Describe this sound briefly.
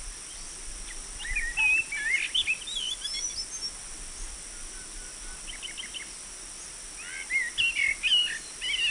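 Birds chirping and calling over a steady hiss.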